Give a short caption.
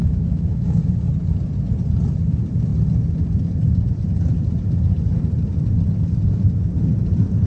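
A pack of Harley-Davidson touring motorcycles with V-twin engines running together at idle and low speed, a steady, dense low rumble.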